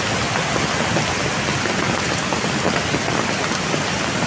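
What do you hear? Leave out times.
Steady rush of heavy rain and fast-flowing muddy floodwater, with scattered faint drop ticks.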